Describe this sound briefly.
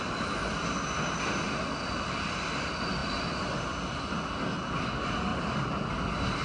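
NYC subway train of R32 cars running at speed through a tunnel, heard from inside the car: a loud, steady roar of wheels on rail and running gear.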